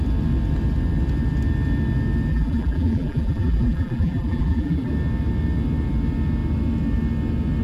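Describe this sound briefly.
Boeing 737 jet engines at takeoff thrust, heard from inside the cabin: a loud, steady rush of engine noise with several steady whining tones as the airliner races down the runway, lifts off and climbs.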